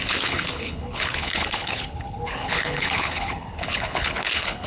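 Sheet of paper rustling and crinkling as hands smooth it over boots in a cardboard shoebox, with irregular light scrapes and taps of the box being handled.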